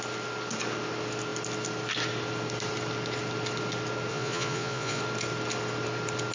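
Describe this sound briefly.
Scattered light metallic clicks and ticks of small socket head cap screws and a metal set screw hub being handled and the screws set into the hub by hand, over a faint steady hum.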